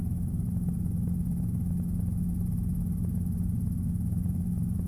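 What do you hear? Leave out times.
Robinson R22 helicopter's engine and rotor drone, heard inside the cockpit: a loud, steady low hum with a constant pitch while the helicopter moves low over the airfield.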